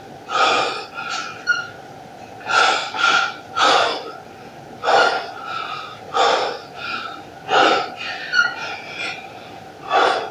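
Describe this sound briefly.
A man breathing hard through push-ups.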